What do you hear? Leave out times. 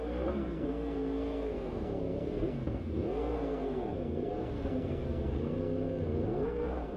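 Yamaha R1M's crossplane inline-four through an aftermarket Austin Racing exhaust, revved again and again in quick throttle blips, its pitch rising and falling.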